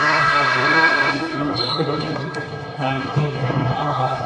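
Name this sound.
scoreboard horn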